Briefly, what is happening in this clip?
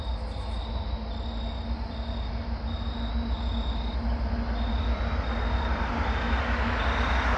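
Outdoor ambience over a constant low rumble.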